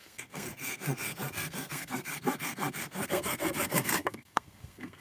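Silky folding pull saw cutting through a thin wooden pole, in quick, even rasping strokes, several a second, that stop about four seconds in as the cut goes through.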